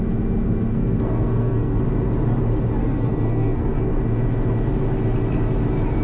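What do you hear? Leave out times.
Older John Deere combine running steadily while harvesting corn, heard from inside the cab: a loud, even drone of engine and threshing machinery with a steady hum.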